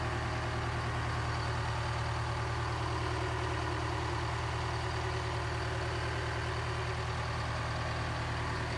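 Detroit Diesel 8V71 two-stroke V8 diesel in a GMC RTS bus idling steadily, shortly after a cold start, heard up close at the open rear engine bay.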